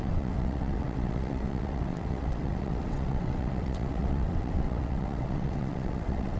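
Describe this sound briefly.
Steady low rumble of a vehicle driving on a snow-covered road, heard from inside the cabin.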